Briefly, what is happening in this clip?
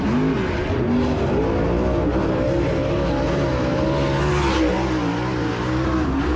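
Several dirt late model race cars' V8 engines running hard on a dirt oval, their pitch rising and falling as the drivers get on and off the throttle.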